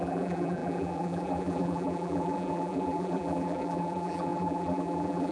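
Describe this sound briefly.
Steady roar of airflow and jet engines inside an Airbus A320 cabin during descent.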